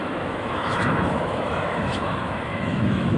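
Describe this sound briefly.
Twin-engine Boeing 777 jetliner's turbofans at takeoff thrust as it climbs away, a jet rumble growing steadily louder.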